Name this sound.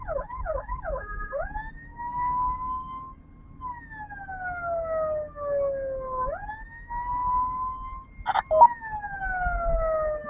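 siren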